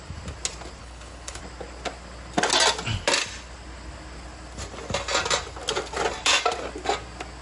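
Metal tins and a stack of abrasive cut-off discs being handled: scattered clinks and knocks, loudest about two and a half seconds in, as the discs are lifted out of a tin.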